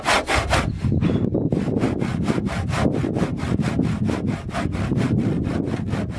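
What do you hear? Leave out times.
Handsaw cutting across a timber beam along the marked line of a dovetail, in fast, even back-and-forth strokes.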